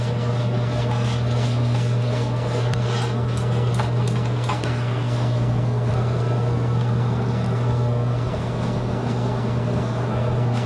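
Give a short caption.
Kitchen work noise full of crackling and short knocks.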